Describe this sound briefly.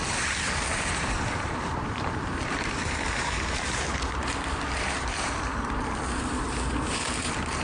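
Wind buffeting the microphone with nylon fabric rustling as a folded pop-up tent is handled.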